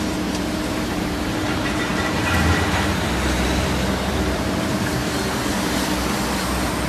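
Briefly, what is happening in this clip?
Liebherr 954C high-reach demolition excavator at work: its diesel engine and hydraulics run steadily with a constant hum.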